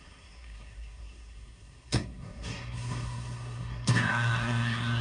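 A Thermotron environmental chamber starts its cooling run. A sharp click comes about two seconds in, then a steady machine hum with a rush of air builds and steps up louder about four seconds in.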